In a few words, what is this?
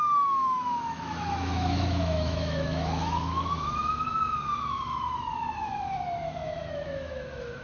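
fire engine siren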